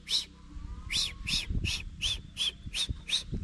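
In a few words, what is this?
bird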